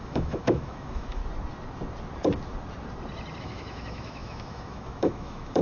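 Sharp clicks and taps from a chrome grab handle and the RV screen door it is screwed to, while its last two screws are put in by hand. The loudest tap comes about two and a half seconds in, and two more come near the end.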